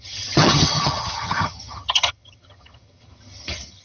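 A crackly rustling noise near the microphone for about a second and a half, followed by two quick computer mouse clicks and a fainter click near the end.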